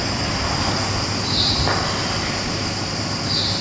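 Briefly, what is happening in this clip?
Outdoor summer ambience: insects chirring steadily over a soft, even background hiss.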